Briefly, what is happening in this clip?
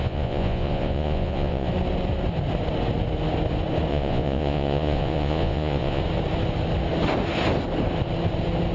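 Suzuki GSX-R 1000 inline-four engine running at highway cruise under rushing wind.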